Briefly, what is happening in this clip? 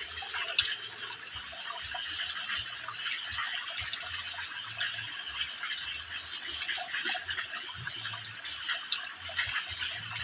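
Water dripping and trickling from a mossy rock overhang into a shallow pool. It makes a steady splashing hiss over a continuous patter of many small drops.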